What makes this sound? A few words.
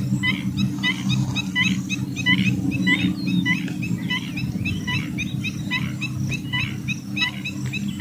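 animal chorus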